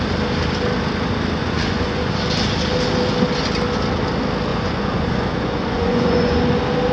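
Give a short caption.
Caterpillar 374F hydraulic excavator running steadily under load with a constant hydraulic whine, while its demolition crusher works on the building.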